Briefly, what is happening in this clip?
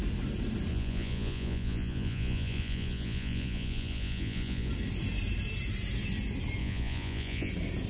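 Loaded coal train cars rolling steadily past: a continuous heavy rumble of wheels on rail, with high-pitched wheel squeal coming and going and occasional clicks.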